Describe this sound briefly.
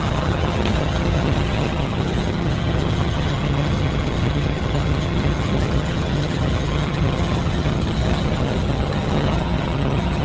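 Heavy-haulage prime mover's diesel engine running steadily at low revs as the truck creeps forward towing its low-loader trailer.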